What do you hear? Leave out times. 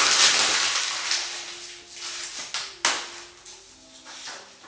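A sheet of paper crumpled and squeezed between the hands.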